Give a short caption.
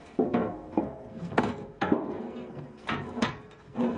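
Boss HTX snowplow blade being rocked and shifted on its frame in a pickup bed.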